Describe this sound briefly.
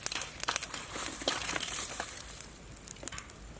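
Wood fire crackling and snapping, mixed with the rustle of dry leaves and sticks being handled.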